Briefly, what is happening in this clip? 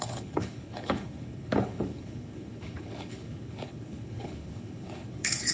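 A person chewing a mouthful of cereal with milk.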